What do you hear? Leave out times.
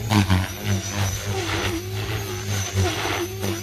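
Align T-Rex 470 electric RC helicopter flying hard aerobatics: main rotor blades whooshing and slapping under a steady high motor whine.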